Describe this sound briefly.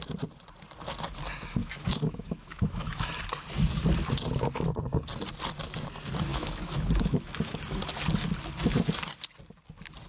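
Close, irregular rustling, knocking and clattering of a kayak angler handling a landing net and gear around a landed salmon, with water sloshing against the kayak.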